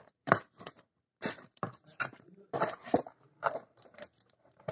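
Paper and packaging being handled during unboxing: a run of short, irregular crinkles, rustles and light taps as the manual is set aside and hands work in the box's tray among the bagged accessories.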